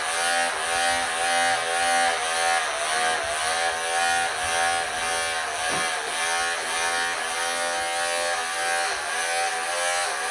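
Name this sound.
pet clippers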